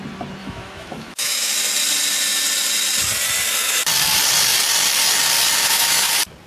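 Corded electric chainsaw starting about one and a half seconds in and cutting into a wooden log, then, after an abrupt cut about four seconds in, an angle grinder with a high whine grinding the wood; it stops suddenly near the end.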